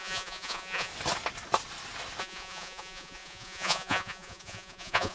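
A person crouch-walking over the rocky floor of a stone-lined tunnel: irregular scuffs, crunches and scrapes, with a few sharper knocks.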